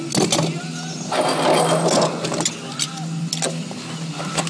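Scattered clicks and knocks of tools and metal fittings being worked at the top edge of a roof-mounted solar hot water panel, over a steady low hum.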